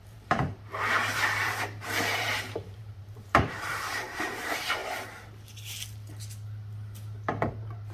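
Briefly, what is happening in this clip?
Vintage block plane taking shavings along the edge of a wooden board.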